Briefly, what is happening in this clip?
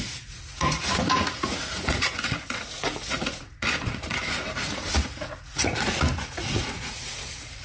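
Clear plastic wrapping crinkling and rustling as new headlight assemblies are handled and pulled out of their bags, with a few sharp knocks among the crackle.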